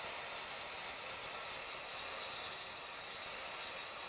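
Handheld gas torch burning steadily with a hiss and a thin high whistle running through it, its flame held on an aluminum coil U-bend to melt solder into the joint.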